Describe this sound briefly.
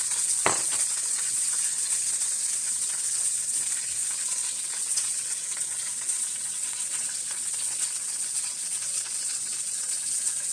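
A pot of oxtails with celery and green peppers sizzles steadily on the stove.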